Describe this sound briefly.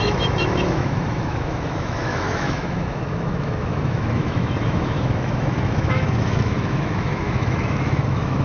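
Motorcycle engine running steadily while riding in dense city traffic, with the steady noise of road and surrounding vehicles.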